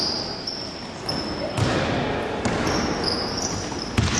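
Basketball play on a gym floor: sneakers squeaking in short, high squeals and the ball bouncing, with a sharp bounce about four seconds in that is the loudest sound.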